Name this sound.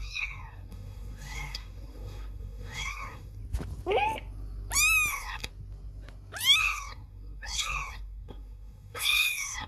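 kitten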